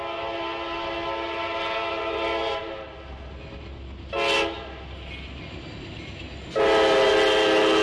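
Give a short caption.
A locomotive's Nathan K5LA five-chime air horn blows a series of blasts as the train approaches a grade crossing, growing louder overall.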